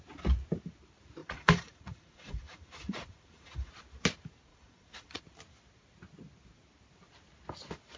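Scattered soft knocks, taps and rustles of a Nike Hypervenom Phantom II football boot being handled and pulled onto a socked foot, with a couple of sharper knocks about one and a half and four seconds in.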